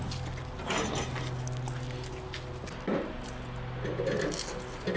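Light clinks and knocks of utensils, as when oil and bouillon are stirred in a bowl, with one sharper knock about three seconds in, over a steady low hum.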